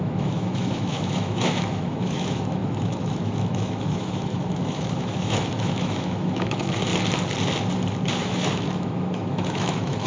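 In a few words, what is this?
plastic packaging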